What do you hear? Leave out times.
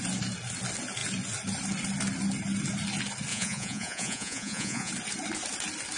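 Jets of a splash-pad fountain spraying and water splashing down onto the wet basin and paving, a steady hiss, with a low hum beneath it at times.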